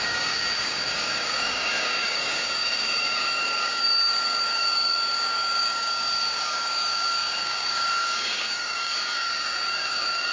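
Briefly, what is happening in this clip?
Jet engine of a CSX rail-mounted jet snowblower running steadily: a loud, high-pitched whine over a rushing hiss.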